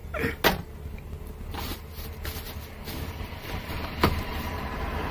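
Plastic packaging and boxed goods being handled and set down: scattered clicks, knocks and rustles, the sharpest about half a second in and about four seconds in, over a steady low hum. A rushing noise swells near the end.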